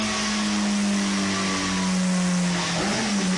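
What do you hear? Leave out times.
Alfa Romeo 33 16v race engine, a 1.7-litre flat-four on Jenvey individual throttle bodies, running loud at high, held revs under load on a rolling-road dyno. The pitch sags slowly, rises and falls again, with a few brief dips.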